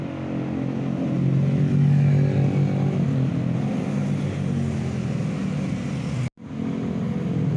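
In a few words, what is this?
motor vehicle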